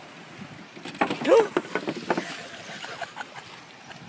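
A voice calling out over steady outdoor air noise from about a second in, with a run of sharp knocks and clatter over the next two seconds.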